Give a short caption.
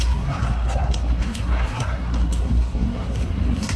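Eating cucumber slices and rice: a run of crisp, sharp crunching clicks from biting and chewing, over a steady low rumble in the background.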